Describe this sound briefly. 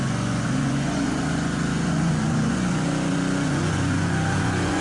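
A 5.3-litre LS V8 running on an engine dynamometer, breathing through long-tube headers, at a steady level.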